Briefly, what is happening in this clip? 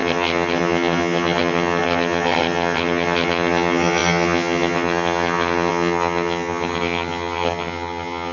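Passenger coaches of an express train running through the platform at speed: a loud, steady rush and clatter of wheels on rail.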